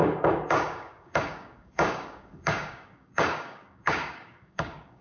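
A chicken egg being tapped against a wooden tabletop to crack its shell: nine sharp taps, three in quick succession, then a slower, even run of six about two-thirds of a second apart, the last one lighter.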